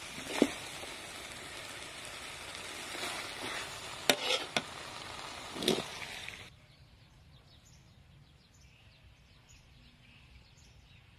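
Chicken and pineapple sizzling as they are stir-fried in a wok, with a few sharp clinks and scrapes of a metal spatula against the pan. The sizzling cuts off suddenly about six and a half seconds in, leaving a quiet stretch with faint high ticks.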